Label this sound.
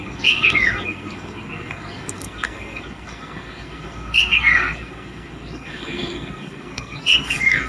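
bird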